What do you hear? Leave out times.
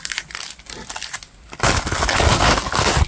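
Black plastic bubble mailer crinkling as it is handled.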